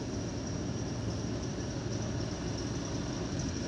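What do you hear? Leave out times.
Airbus A350-900's Rolls-Royce Trent XWB jet engines at taxi power: a steady jet hum with a thin high whine.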